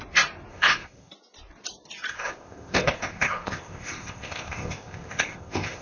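Irregular sharp knocks and clacks from a folding metal step ladder as someone in slippers climbs its steps.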